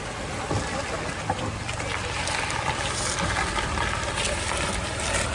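Ford EcoSport driving off-road over a rough, unpaved track: a steady engine rumble with scattered knocks and rattles from the wheels on the rough ground.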